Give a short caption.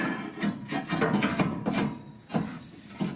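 A cut length of rectangular steel tube being test-fitted into a car's frame: a series of sharp metal knocks with scraping and rubbing between them as it is pushed and shifted into position.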